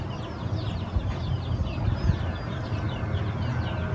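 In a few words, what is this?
rooster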